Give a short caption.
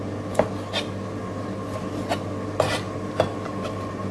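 A large chef's knife slicing squid on a plastic cutting board, the blade tapping the board in about ten irregular knocks, over a steady background hum.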